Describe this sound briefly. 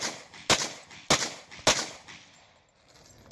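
Pistol shots fired in quick strings of two to six, with short pauses between strings as the shooter moves between shooting positions.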